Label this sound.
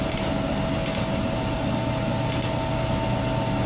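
computer mouse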